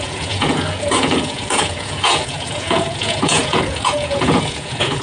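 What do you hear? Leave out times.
Metal spoon stirring noodles in a hot metal wok, clinking and scraping against the pan at an irregular pace over a low sizzle.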